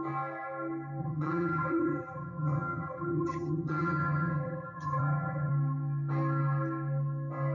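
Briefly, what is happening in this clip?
Several church bells of St. Emmeram's Cathedral ringing together in a continuous peal for the 6 p.m. evening ringing.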